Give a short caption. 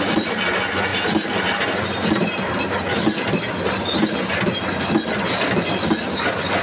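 Gear-driven mechanical punch press running continuously, its ram repeatedly stamping washer blanks out of a steel strip in a steady, rapid rhythm of metal strokes.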